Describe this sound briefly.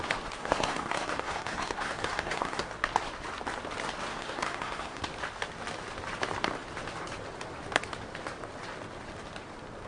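Rain falling steadily.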